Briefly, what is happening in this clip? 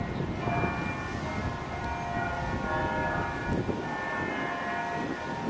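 Church bells ringing: several bell tones overlap and ring on.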